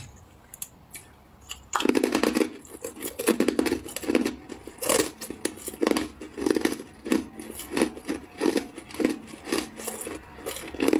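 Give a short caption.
Close-miked chewing of frozen matcha ice.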